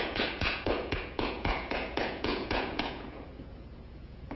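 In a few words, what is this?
handclap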